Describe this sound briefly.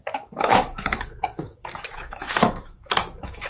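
Irregular light clicks and taps from hands at work.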